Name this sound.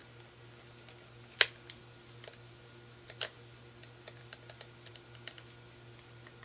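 remote control housing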